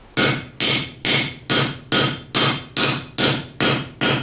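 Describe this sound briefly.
Hand hammer striking a metal bar on a cast iron swage block, forming a replacement scroll piece.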